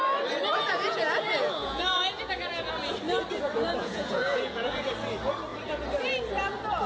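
Several people talking at once in overlapping conversational chatter.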